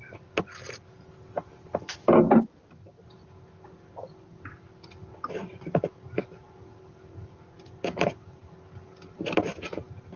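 Sparse light clicks and taps of hands working at a computer desk, the loudest a short knock about two and a half seconds in, over a faint steady hum.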